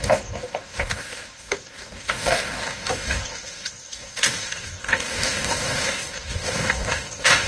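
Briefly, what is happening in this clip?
Leafy vines being cut and pulled away.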